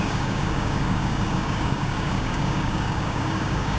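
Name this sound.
car engine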